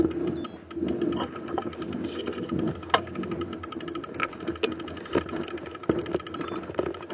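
Mountain bike rolling slowly over a snowy trail, picked up by the bike-mounted camera: irregular clicks and knocks from the bike over a steady hum.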